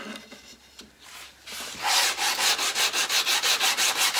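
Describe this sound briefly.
80-grit sandpaper rubbed by hand along the edge of a reclaimed elm strip, easing the sharp corner left by the saw.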